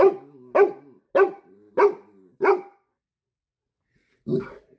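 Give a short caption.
Cane Corsos play-fighting.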